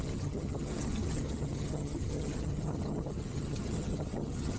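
Wind on the microphone and the steady hiss of heavy rain and a wet road while cycling through a downpour.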